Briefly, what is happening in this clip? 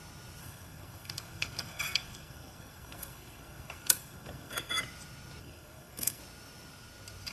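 Yamaha YXZ1000R clutch plates, alternating oil-soaked friction plates and steels, being slid one by one onto the clutch basket: light metallic clicks and clinks at irregular intervals.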